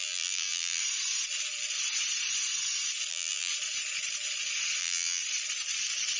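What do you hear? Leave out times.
Dental drill handpiece running with a steady high-pitched whine and hiss, its bur cutting depth orientation grooves into the palatal cusp of a typodont premolar.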